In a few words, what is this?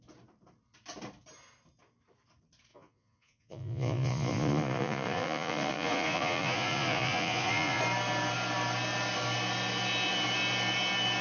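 blender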